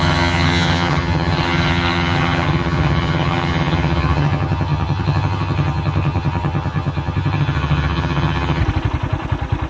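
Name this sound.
vehicle engine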